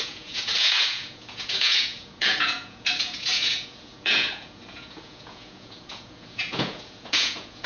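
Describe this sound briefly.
Ice cubes clinking and clattering as they are dropped one after another into a tumbler of water, about a dozen sharp knocks with short pauses between them.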